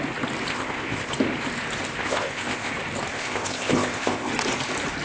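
HHO gas from a 354-plate hydrogen generator's outlet hose bubbling hard through a bucket of water: a steady churning with many small pops, the sign of the generator producing gas at full output rather than blowing air.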